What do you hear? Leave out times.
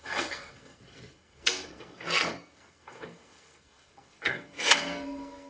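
Steel bars and plates of a homemade press frame clanking and knocking as they are handled and fitted together: irregular metal clinks and knocks.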